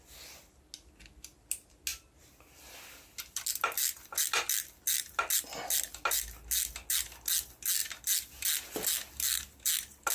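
Socket ratchet wrench clicking in a quick, even run, about three clicks a second, as the cam cap bolts on a Kawasaki Z1100 cylinder head are run down. A few faint metal clicks come before it.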